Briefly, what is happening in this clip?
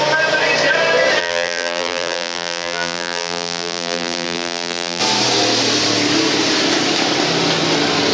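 Dirt-track Pro Stock race car engines running around the oval, the engine note rising and falling slowly as the cars accelerate and lift, over a loud steady roar of noise.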